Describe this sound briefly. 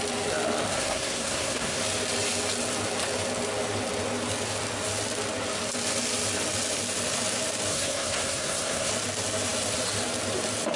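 Skewered sparrows and quail sizzling on a wire-grate grill over glowing heat.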